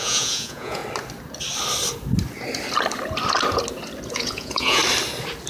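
Damp sponge wiping fresh caulk along roof seams: quiet wet rubbing in several short strokes, with a few small clicks.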